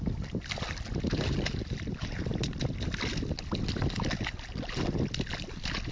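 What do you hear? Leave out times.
A hooked cobia thrashing and splashing at the water's surface beside a kayak, with wind buffeting the microphone.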